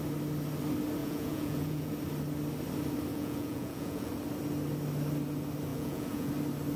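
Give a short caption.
LET L-410UVP-E's Walter M601E turboprop engines and propellers running at cruise, heard from inside the cabin.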